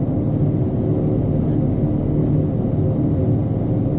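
Twin turbocharged six-cylinder piston engines and propellers of a Cessna 340 II running steadily, heard inside the cockpit.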